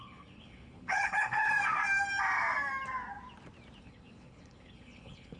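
A rooster crows once: a single loud, harsh call of about two seconds, starting about half a second in and trailing off.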